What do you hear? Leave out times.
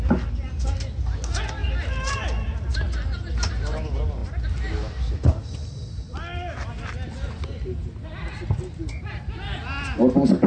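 Background chatter and shouts of spectators and players around an open-air football pitch.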